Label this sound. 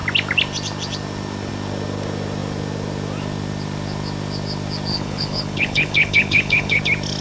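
nightingale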